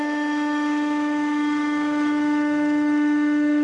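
Hydraulic press running: a steady, even hum from its pump as the ram comes down onto the workpiece, with no crunch yet.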